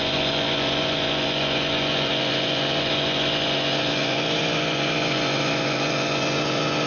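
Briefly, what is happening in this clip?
Miniature single-cylinder steam engine running, its pitch falling as it slows after its gas burner was turned down too low.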